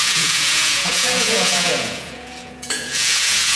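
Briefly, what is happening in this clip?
Crushed stone aggregate shaken in a round 12.5 mm metal sieve, the stones rattling and scraping against the mesh and rim.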